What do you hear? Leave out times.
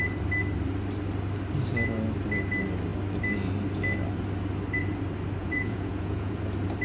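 Short high key-press beeps from a 5002i photocopier's touchscreen as a login is typed on its on-screen keyboard, about fifteen at an irregular pace, over a steady low hum.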